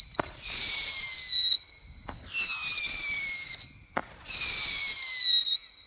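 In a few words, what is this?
firework battery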